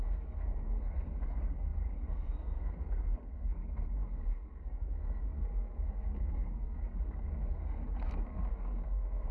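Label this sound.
wind noise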